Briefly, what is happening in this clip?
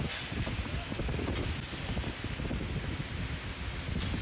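Loud, noisy ambience of a busy kebab grill: indistinct background voices over a heavy low rumble, with a few sharp clicks and clatters.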